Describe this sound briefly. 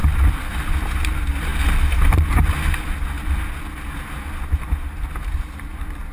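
Wind rumbling over an action camera's microphone on a fast mountain-bike descent, with the bike clattering and knocking over rocks and rough trail surface.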